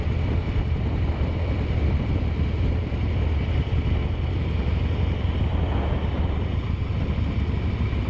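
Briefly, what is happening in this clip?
Harley-Davidson V-twin engine running steadily under way, heard from the rider's seat with wind noise on the microphone.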